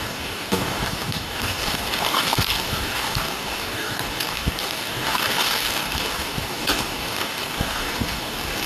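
Fishing gear being handled: scattered sharp clicks and knocks, the loudest about three and a half seconds in. Brief splashing of water comes as a landing net is dipped into the water.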